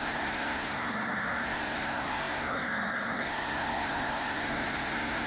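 GEPRC Cinelog 35 cinewhoop's brushless motors and propellers whining as it flies fast indoors, the pitch swooping up and down with each throttle change. Near the end the pitch falls sharply and the sound drops away.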